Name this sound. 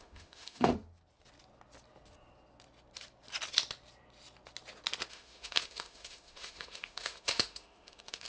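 paper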